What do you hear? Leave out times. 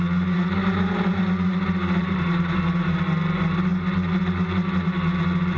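Multicopter's electric motors and propellers droning steadily, heard from on board, the pitch wavering slightly as it manoeuvres.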